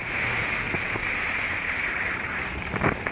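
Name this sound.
go-kart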